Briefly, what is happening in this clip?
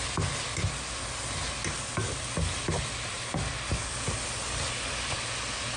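Sliced beef brisket sizzling steadily in a granite-coated frying pan while a wooden spatula stirs it, knocking against the pan about a dozen times at irregular moments.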